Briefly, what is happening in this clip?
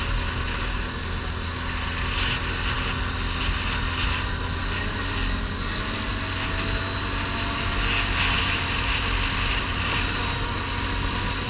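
ATV engine running steadily under way on a loose gravel track, with tyre and gravel noise and patches of louder hiss from time to time.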